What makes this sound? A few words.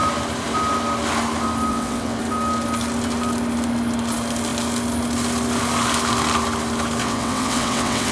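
skid steer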